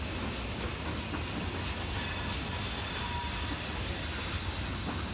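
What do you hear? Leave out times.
Freight train of covered hoppers and tank cars rolling past at steady speed: a continuous low rumble of wheels on rail, with several steady high squealing tones from the wheels.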